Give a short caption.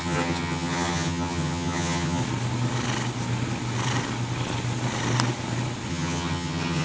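Domestic cat purring faintly and steadily while being stroked under the chin.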